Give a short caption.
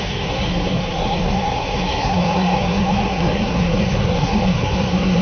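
Dubai Metro train running along an elevated track, heard from inside the car: a steady rumble of wheels on rail with a faint hum, growing slightly louder.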